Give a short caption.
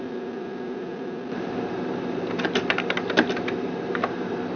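Typing on a computer keyboard.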